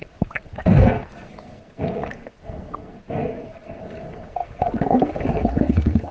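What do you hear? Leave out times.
Underwater water noise around a camera housing as a freediver swims: gurgling and sloshing.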